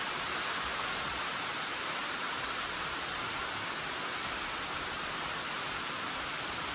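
Rain coming down, heard from inside a workshop as a steady, even hiss.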